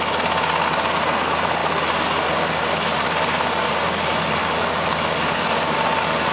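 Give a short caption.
Super Puma helicopter's twin turbine engines running on the ground with the main rotor turning but not lifting off. A steady turbine whine with a constant high tone over unbroken rotor and engine noise.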